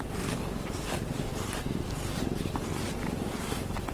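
A cat purring steadily while a grooming brush scratches through its fur in quick, repeated strokes, about two to three a second.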